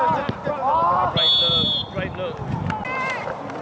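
Several voices calling and shouting across a soccer field, with a single short, high referee's whistle blast about one and a half seconds in.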